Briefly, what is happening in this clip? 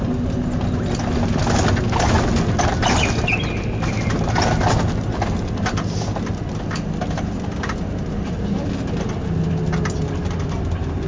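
Nissan Diesel Space Runner UA city bus heard from inside while driving: the diesel engine runs with its pitch stepping up and down as the bus changes speed, over a steady clatter of body and door rattles.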